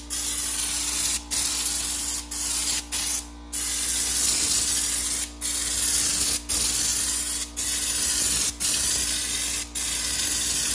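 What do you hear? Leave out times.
Air-powered spray gun on a bottle of Raptor Liner bedliner spraying.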